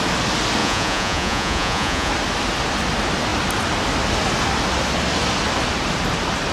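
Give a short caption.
Steady hiss of light rain falling.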